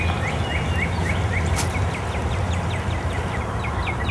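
Outdoor ambience with a rapid, steady series of short high chirps, several a second, from a calling animal, over a low steady rumble.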